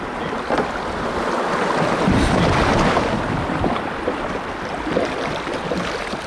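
Water rushing and splashing around a kayak as it runs a shallow river riffle, swelling to its loudest about two and a half seconds in, then easing.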